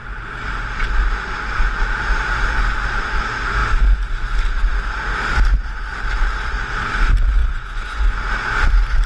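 Wind buffeting a helmet-mounted action camera's microphone at downhill speed, with the hiss of skis carving on hard-packed snow swelling and fading through the turns.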